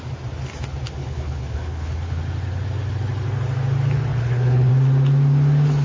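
1989 Ford Mustang GT's 5.0 V8 running with a deep, steady exhaust note. A little past three and a half seconds in it rises slightly in pitch and grows louder, holds there, then cuts off abruptly near the end.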